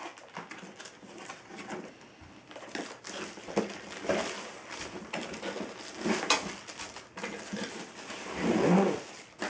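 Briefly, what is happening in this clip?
Cardboard box being opened and a light bar in plastic wrap pulled out of it: cardboard scraping and plastic wrap crinkling and rustling throughout.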